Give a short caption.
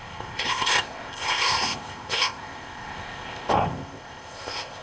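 Bricklayer's steel trowel scraping and knocking on bricks and mortar while laying a raking course up a gable.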